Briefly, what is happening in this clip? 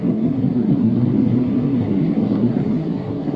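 Automatic car wash drying blowers running, heard from inside the car's cabin: a steady rushing noise that grows steadily louder as the car is pulled toward them.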